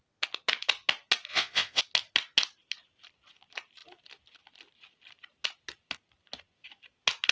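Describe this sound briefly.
Plastic lollipop and chocolate-bar wrappers crinkling and tearing as they are peeled off by hand.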